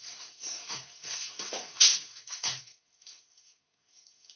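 A wicker basket creaking and crackling as it is lifted out of a cardboard box, with rustling of the packing. The loudest crackle comes about two seconds in, and after about three seconds only faint rustles remain.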